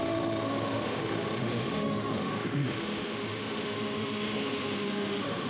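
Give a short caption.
Compressed-air spray gun with a gravity-feed cup hissing steadily as it sprays black toner lacquer onto polished wooden furniture, with a steady machine hum underneath.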